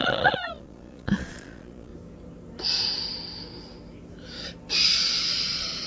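A loud noisy sound cuts off about half a second in. Then a Shiba Inu, with a fist held at its face, gives two breathy huffs of about a second each, followed by a short high whine near the end.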